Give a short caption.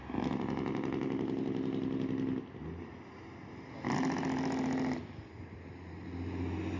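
Highway traffic passing close by: engines of trucks and cars going past one after another, including a semi tractor hauling a shipping container.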